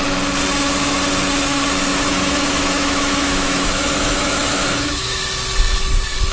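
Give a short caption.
Bosch cordless drill running continuously as it bores a hole into a brick wall.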